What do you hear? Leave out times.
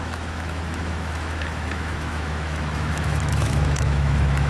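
Dry fallen leaves and twigs rustling and crackling in short spells.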